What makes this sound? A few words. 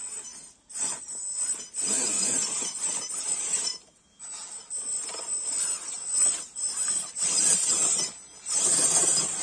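RC crawler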